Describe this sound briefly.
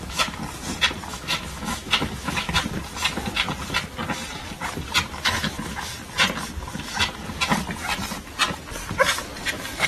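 Finnish Lapphund puppies suckling from their mother.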